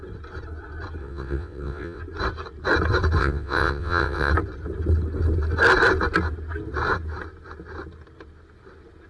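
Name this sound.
scraping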